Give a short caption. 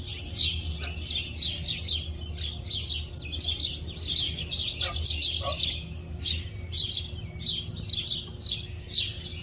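Fledgling American robin begging for food.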